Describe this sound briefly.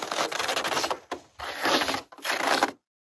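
Boots crunching and scraping in hard snow, one step after another in short rasping strokes.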